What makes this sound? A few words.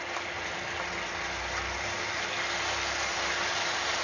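simmering sauce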